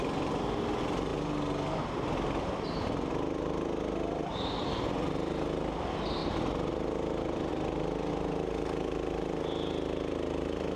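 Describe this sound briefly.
Go-kart engine heard from on board, its pitch climbing under throttle and falling away again and again through the laps, with short high squeaks now and then.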